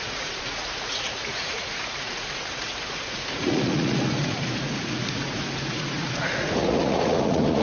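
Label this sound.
thunderstorm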